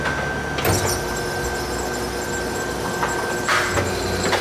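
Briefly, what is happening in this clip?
Cafe counter work.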